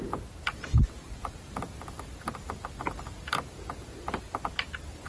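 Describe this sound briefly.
Scroll wheel of a Spektrum NX8 radio transmitter clicking faintly and irregularly as it is rolled through a long menu list.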